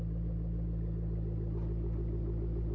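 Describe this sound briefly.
Shelby GT500's supercharged V8 idling loudly with a steady exhaust rumble, run briefly after an oil change to circulate the fresh oil.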